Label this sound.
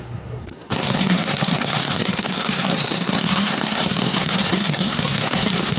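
welding arc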